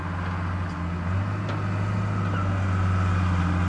Lake St. near Hopkins Dr., Bear Lake, MI, USA - Last Vestiges of Cook's 66
Heavy Caterpillar machinery finishes demolition work and smooths the soil. A small green and white building, for many years the last remnant of Cook's 66 service station, has been torn down. Stereo mic (Audio-Technica, AT-822), recorded via Sony MD (MZ-NF810, pre-amp) and Tascam DR-60DmkII.
13 March 2016, ~14:00